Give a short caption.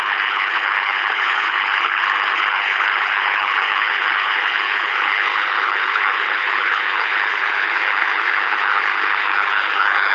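Shortwave static hissing steadily from the speaker of a Sony ICF-SW10 analog receiver, tuned off any station on the shortwave band.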